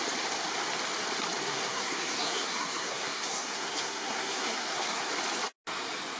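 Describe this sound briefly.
Steady rushing outdoor background noise, like running water, with a few faint high chirps on top.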